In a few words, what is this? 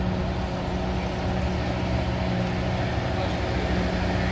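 tractor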